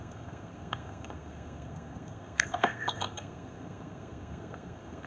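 Keys pressed on a computer keyboard: a single faint click about a second in, a quick cluster of clicks a little before the middle, and a few more near the end, over faint room hiss.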